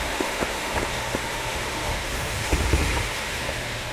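Butter sizzling in a skillet around freshly added chopped green onions: a steady crackle with scattered small pops. A brief low bump about three seconds in.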